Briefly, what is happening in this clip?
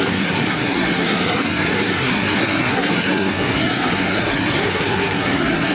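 New Holland combine harvester running steadily as it cuts ripe wheat: engine and harvesting machinery making one continuous mechanical noise.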